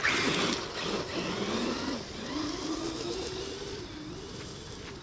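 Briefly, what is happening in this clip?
An Arrma Granite 3S RC truck's electric motor whining, rising and falling in pitch as it speeds up and slows on hard sand.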